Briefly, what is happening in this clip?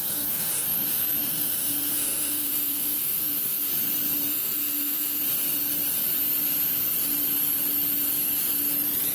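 Air-acetylene brazing torch flame hissing steadily as it heats a copper joint to braze a filter drier into a refrigerant line, with a steady low hum underneath.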